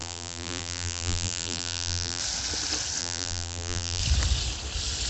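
Wind gusting on the microphone, an uneven low rumble, over a steady outdoor hiss.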